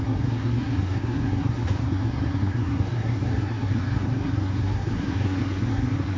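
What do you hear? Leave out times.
ATV engine idling steadily, an even low hum that neither revs nor changes.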